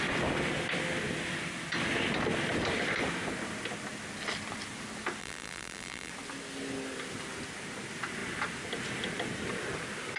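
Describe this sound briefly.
Scattered light clicks and knocks of metal parts as a CV axle is worked free of the front hub and swung down.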